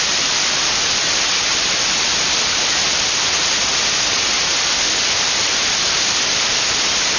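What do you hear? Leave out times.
Television static.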